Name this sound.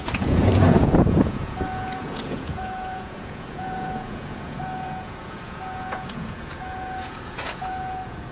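car warning chime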